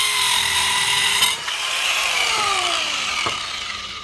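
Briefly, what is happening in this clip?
TACKLIFE 5.8-amp mini circular saw starting up and cutting through a wooden board.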